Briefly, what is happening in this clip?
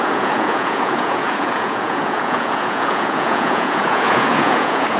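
Whitewater rushing over a shallow creek rapid, a steady hiss of water.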